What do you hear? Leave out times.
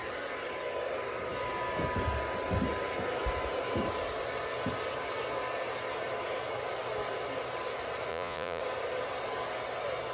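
Handheld hair dryer running steadily, blowing warm air over a dog's wet fur, with a thin steady whine over the rush of air.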